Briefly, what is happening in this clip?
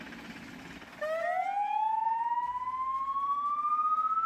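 Iveco Daily light fire engine running as it pulls out.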